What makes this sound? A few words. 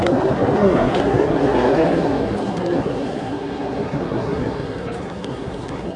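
ocean waves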